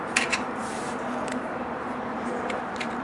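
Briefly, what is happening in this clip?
Small plastic clicks and handling of an SD card reader and a USB connector.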